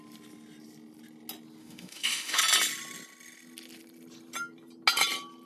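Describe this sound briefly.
Scattered metallic clinks and knocks of stainless steel bowls, some leaving a short ringing tone.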